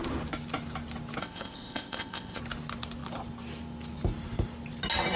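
Wire whisk clicking and scraping against a stainless steel bowl while stirring batter in quick strokes, with a few louder knocks near the end.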